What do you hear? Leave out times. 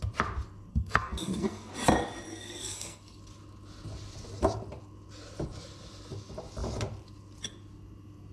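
Chef's knife cutting potato on a bamboo cutting board: a series of sharp knocks.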